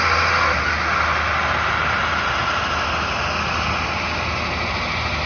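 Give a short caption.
A yellow self-propelled track maintenance vehicle's diesel engine runs with a steady low rumble as it passes, with the wheels of its flat wagons rolling on the rails.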